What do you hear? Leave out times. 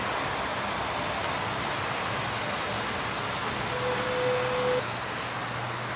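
Steady road traffic noise, with the low hum of passing car engines.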